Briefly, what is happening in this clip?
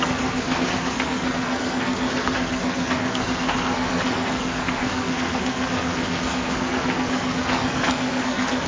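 Steady recorded rain falling, an even hiss with scattered faint drop ticks, with a steady low tone held underneath it.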